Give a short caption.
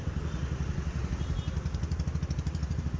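Motorcycle engine running at low revs in slow stop-and-go traffic, a steady low rumble.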